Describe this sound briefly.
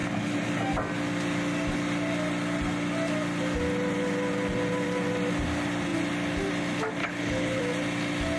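Steady drone of running ship's machinery, an even hum with several fixed tones.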